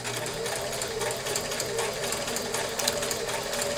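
Kenmore 158.1941 sewing machine (made in Japan, circa 1974–75) running steadily, sewing a pine leaf stitch.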